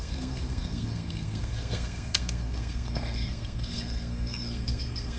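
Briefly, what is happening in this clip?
Metal spoon clinking and scraping in a glass bowl while eating, a few sharp clicks scattered through.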